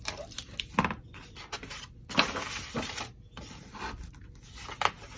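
Hands handling a hardcover picture book: the cover is opened and pages turned, giving a series of short paper and board rustles and rubs, the loudest about halfway through.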